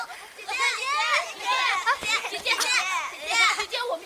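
Young children talking in high-pitched voices, calling out one after another with swooping pitch.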